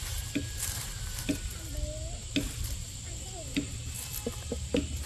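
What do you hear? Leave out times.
Rustling and crackling of watermelon vines and leaves being pulled apart by hand, with plastic mulch film crackling underneath, in a run of short irregular crackles.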